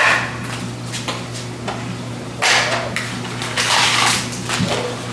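A snack package being torn open by hand: two sharp rips about two and a half seconds apart, then crinkling of the wrapper.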